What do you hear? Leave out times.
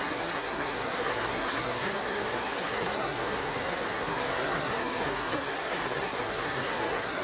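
Heavy rain falling in a steady, even downpour.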